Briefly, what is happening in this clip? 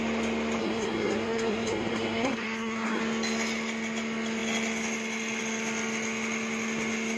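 Band saw running with a steady hum, its blade hissing as it cuts through a wooden plank.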